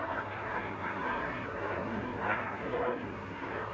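Four Rolls-Royce AE 2100 turboprop engines of a Lockheed C-130J Super Hercules running steadily, with a continuous low drone.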